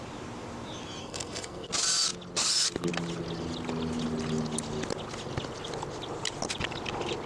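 Pliers working a rusty nail out of an old oak chair joint: two short scraping rasps about one and a half seconds in, then scattered sharp clicks of metal on nail and wood.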